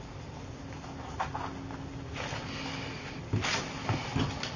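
Paper napkins being handled and shuffled on a table: soft rustling and sliding, with a few sharper crinkles and taps in the last second or so.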